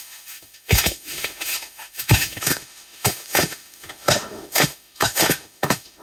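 About ten dull, irregular knocks of a bamboo pole being jabbed into the earth of a burrow, roughly two a second, starting about half a second in.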